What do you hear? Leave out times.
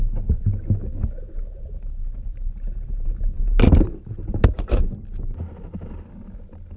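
Muffled underwater sound of a diver moving through the water: a steady low rumble of water with scattered sharp clicks and knocks.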